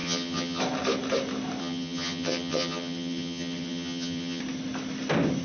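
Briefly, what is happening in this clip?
Metal tools being picked up and set down on a steel workbench.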